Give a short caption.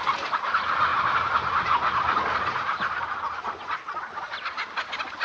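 A flock of chickens squawking and clucking without a break, many sharp calls overlapping as the birds scatter in alarm.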